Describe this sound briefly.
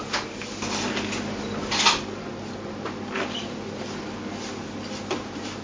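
Hands mixing a large batch of wet mussel meat, pearl barley and chopped vegetables in a plastic tub: irregular rustles and knocks.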